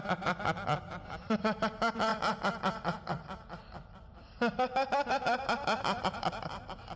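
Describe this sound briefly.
A woman's rapid "hihihi" laughter, the cackle of the kuntilanak ghost, going in runs of quick pulses with short breaks between the runs.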